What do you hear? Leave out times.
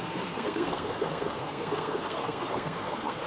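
Small rocky stream flowing steadily, water trickling and gurgling over stones.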